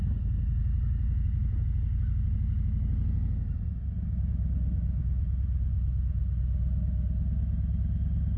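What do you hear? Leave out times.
Harley-Davidson Road King Special's V-twin engine running under way, a steady low rumble whose note rises and falls with the throttle.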